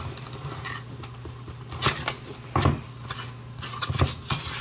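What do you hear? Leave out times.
Paper handling: a block of glue-padded paper notepads being pulled and torn apart by hand. It gives scattered short crackles and taps.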